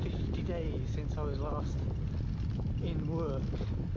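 Wind buffeting the microphone of a handheld camera on a moving bicycle, a steady low rumble, with a man's voice talking over it.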